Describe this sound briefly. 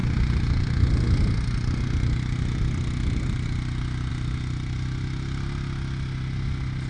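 Polaris ATV engine idling with a fast, even beat.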